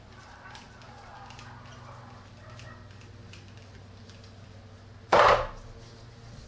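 Rubber air-intake duct being twisted and worked loose from the throttle body, with faint rubbing and small clicks, then one loud knock near the end as the duct comes free.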